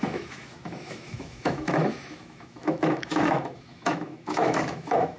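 Plastic side plate of a DAB EsyBox pump housing being fitted back on: a string of short plastic knocks, scrapes and clicks as the panel is pushed against the casing.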